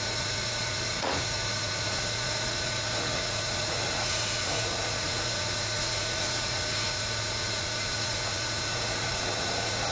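Steady electrical mains hum with a faint hiss, broken once by a single sharp click about a second in.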